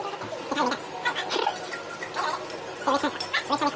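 A man's voice making short, broken vocal sounds rather than clear words, in several brief bursts.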